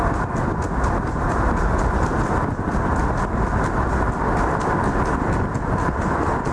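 Steady rushing noise of tyres on a wet road and wind, heard from a moving car, with faint light ticks above it.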